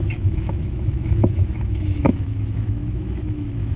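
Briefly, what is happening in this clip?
Hummer driving slowly over a rough dirt trail: a steady low engine and road rumble, with a dozen or so sharp knocks and rattles scattered through it as the truck goes over bumps.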